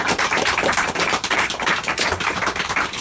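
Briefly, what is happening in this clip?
A small audience clapping.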